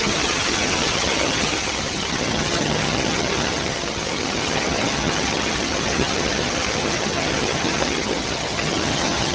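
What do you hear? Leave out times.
Steady rushing of a small waterfall on a mountain stream.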